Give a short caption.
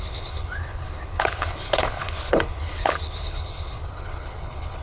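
Small birds chirping in woodland, with short descending calls and a quick run of chirps.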